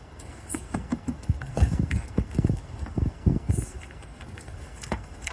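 A toy poodle's paws tapping and scrabbling on a car's cargo floor as it moves about: a run of irregular light knocks and thumps, busiest in the middle, with a few faint clinks.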